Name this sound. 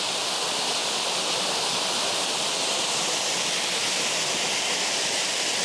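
waterfall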